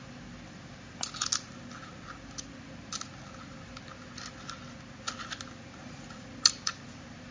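A dozen or so faint, scattered clicks and scrapes of a small metal key turning the slotted mounting screw of an Insta360 quick-release mount, tightening it into the camera; the sharpest click comes near the end.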